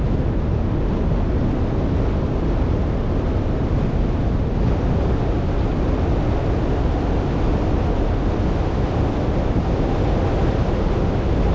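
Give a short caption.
Steady rush of wind and road noise from a moving car, with wind buffeting the microphone; the noise is heaviest in the low rumble and does not change.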